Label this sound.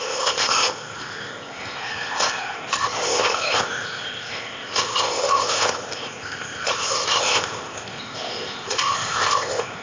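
stirring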